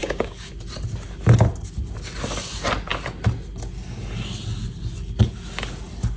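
Bone folder rubbed firmly along the scored folds of card stock to flatten them: faint scraping strokes of paper, with a few light knocks as the card is handled on the table.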